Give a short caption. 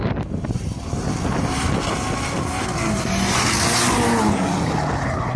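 Drift cars sliding sideways at full throttle, their engines revving hard and swinging up and down in pitch over the screech of spinning tyres. The sound comes in several loud bouts, as each car or pair sweeps through the corner.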